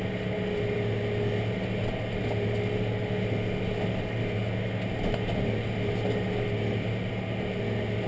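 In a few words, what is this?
tractor engine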